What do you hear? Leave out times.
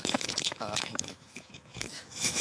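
Handling noise from a phone carried by someone on the move: irregular knocks and rustling of the microphone against clothing, mixed with footsteps.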